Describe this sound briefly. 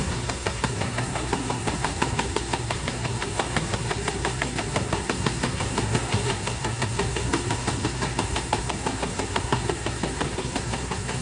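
Pneumatic pole drill (HQ PPD112L) running.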